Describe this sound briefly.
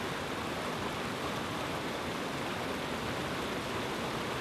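Whitewater of a man-made standing surf wave in a river, rushing steadily and evenly without a break.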